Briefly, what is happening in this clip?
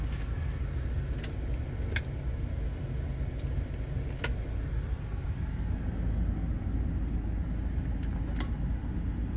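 A 2002 Hyundai Terracan idling, heard from inside the cabin, with a steady low rumble. Switch clicks and the whine of small electric motors come over it.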